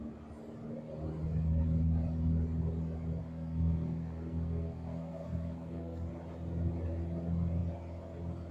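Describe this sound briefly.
Engine and propeller drone of a Piper PA-28 Warrior single-engine light aircraft heard inside the cabin in cruise.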